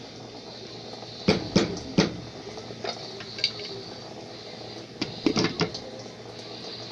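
A wooden spoon knocks three times against a pot of rice, then a glass pot lid clatters on over the pot in a quick cluster of knocks about five and a half seconds in, over a faint steady sizzle of rice cooking in oil.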